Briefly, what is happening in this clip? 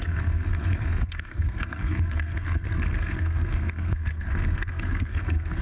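Steady, heavy low rumble of wind buffeting and ride vibration on a seat-post-mounted GoPro Hero 2's microphone while cycling, with a lighter rushing noise above it.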